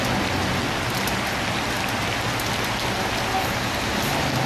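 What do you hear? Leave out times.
Steady rain falling on pavement and a wet street, with traffic running.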